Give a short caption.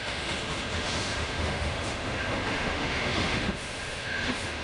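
Intermodal freight train cars rolling past: a steady rumble with wheels clattering over the rail joints, and a steady high-pitched whine running along with it.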